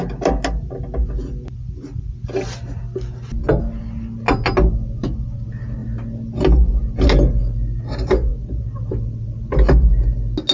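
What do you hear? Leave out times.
Air bag bracket bolts being run down with a socket ratchet.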